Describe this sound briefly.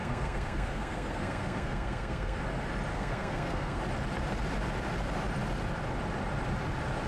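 Steady road noise from inside a moving car, mostly low rumble from the tyres and engine at cruising speed.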